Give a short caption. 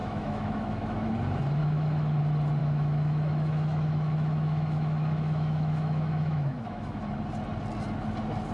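Tracked armoured personnel carrier's engine running steadily with a deep drone.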